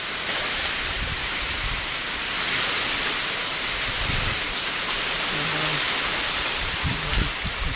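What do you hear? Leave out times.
Steady outdoor night noise: a continuous high-pitched insect drone over an even rushing hiss, with low thumps from the camera being jostled while walking through brush.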